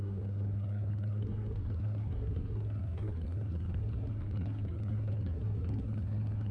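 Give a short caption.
Harley-Davidson Low Rider S V-twin with Cobra RPT slip-on exhausts running steadily at cruising speed: a loud, even low drone.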